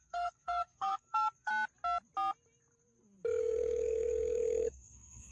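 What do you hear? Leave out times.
Telephone touch-tone dialing: about ten short beeps of differing pitch.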